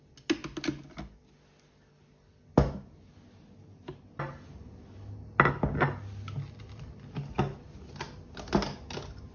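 Knocks and clinks of a blender jar and a plate being handled on a countertop: the jar lifted off its motor base, a plate set down about five and a half seconds in, and the jar's screw-on blade base being turned loose. About five sharp knocks, with lighter clatter between them.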